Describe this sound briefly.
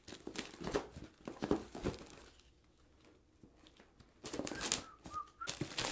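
A cardboard subscription box being opened: packing tape slit with a handheld cutter and torn away, and cardboard scraping and rustling.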